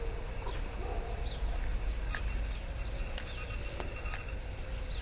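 Outdoor ambience: scattered short chirps of small birds over a steady low rumble, with a single sharp click about three and a half seconds in.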